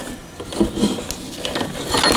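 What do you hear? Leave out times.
Scattered metal clicks and knocks from a wrench and fittings being handled at the air-conditioning compressor.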